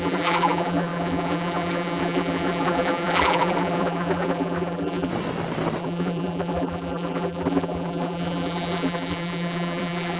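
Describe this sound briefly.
Ford Sierra RS Cosworth race car at racing speed, heard from inside the cabin: its turbocharged four-cylinder engine revs up and drops back again and again through the gears. A high rising whistle comes with each pull, and there are four sharp cracks.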